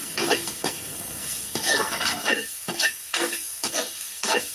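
Perforated steel skimmer stirring vegetables and freshly added ground spices around a metal kadai: irregular clinks and scrapes of metal on metal, some with a short ring, over a faint sizzle of frying.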